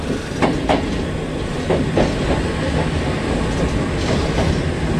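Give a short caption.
Kotoden electric train running, heard from inside the driver's cab: a steady low rumble with irregular clicks of the wheels over rail joints and points.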